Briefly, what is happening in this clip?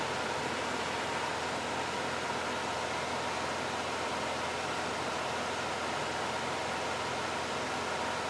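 Cabin noise of a Cessna 177RG Cardinal in flight: its four-cylinder Lycoming IO-360 engine and propeller running steadily under a loud rush of air, heard inside the cabin.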